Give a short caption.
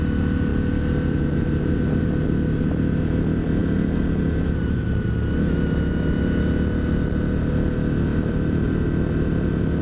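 Honda RC51 V-twin sport bike engine running at a steady cruise under the rider, heard from on the bike with wind rush, plus a steady high whine.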